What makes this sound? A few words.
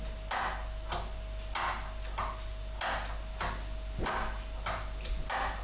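clock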